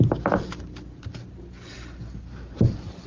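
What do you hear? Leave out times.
Sharp knocks and taps from handling on a tabletop.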